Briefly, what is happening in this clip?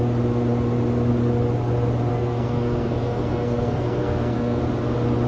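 Paint spray booth's air-handling fans running: a steady low hum with fainter higher tones that come and go.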